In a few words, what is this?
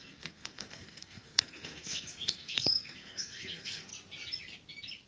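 sparrowhawk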